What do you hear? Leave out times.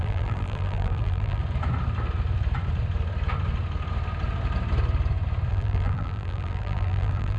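Massey Ferguson 245 orchard tractor engine running steadily as it is driven.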